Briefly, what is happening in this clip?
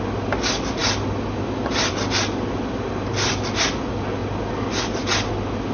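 Orange rind being grated on a metal rasp zester.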